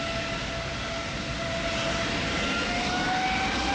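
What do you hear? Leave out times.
Embraer E195-E2's Pratt & Whitney PW1900G geared turbofans at takeoff thrust through the takeoff roll.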